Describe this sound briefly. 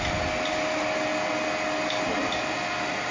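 Large 3D printer running mid-print.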